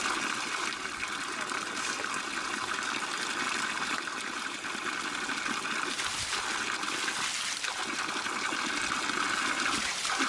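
A steady stream of water pouring from a spout and splashing onto rocks and over hands as potatoes are rubbed clean under it.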